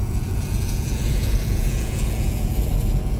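Supercharged LSA 6.2-litre V8 of a Chevy SS running steadily at low speed, about 28 mph, heard from inside the cabin as an even low rumble with road and wind noise.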